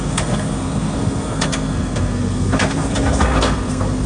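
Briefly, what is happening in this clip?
JCB backhoe loader's diesel engine running steadily under load, its pitch shifting slightly as the hydraulics work the arm. Its bucket scrapes through wet gravel and stones, with many sharp knocks and clatters of rock against steel.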